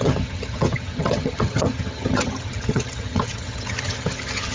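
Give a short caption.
A run of light knocks and footsteps as a plastic watering can is carried to the plants.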